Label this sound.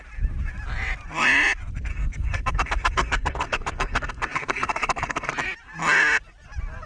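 goose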